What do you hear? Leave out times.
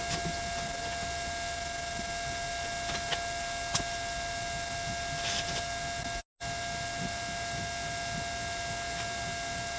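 A steady electrical whine and hum over a constant hiss, with faint scattered taps and low rumbles.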